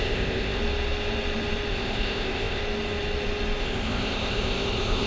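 A steady electrical hum with a faint hiss from a Big Dipper 7R sharpy moving-head beam light running under test. The hum holds one pitch.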